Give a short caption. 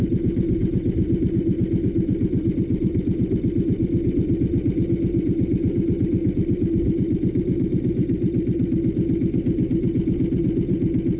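A small fishing boat's motor running steadily at trolling pace, loud and close, with a fast, even pulse.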